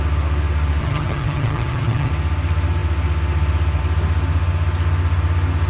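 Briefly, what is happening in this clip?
A person eating noodles with a fork: faint slurping and chewing with a few light clicks, over a steady low hum.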